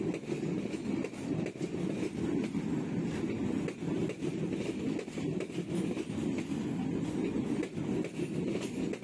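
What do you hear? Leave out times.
Passenger train coaches rolling past close by, wheels clattering over the rail joints in a steady rumble. The train is running at restricted speed over freshly repaired track.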